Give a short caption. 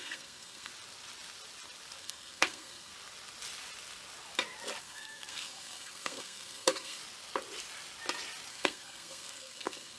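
Diced chicken sizzling on a hot griddle while a metal spatula scrapes and taps across the cooking surface, turning the meat and scooping it off. The meat is nearly done, golden on all sides.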